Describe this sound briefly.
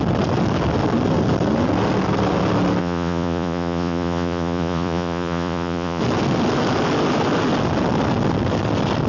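Crate Sportsman dirt-track race car's V8 engine heard from inside the cockpit at racing speed. It runs loud and steady.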